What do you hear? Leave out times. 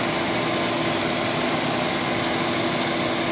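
Laverda 3500R combine harvester running close by: a loud, steady mechanical din of engine and working machinery with a constant high-pitched whine.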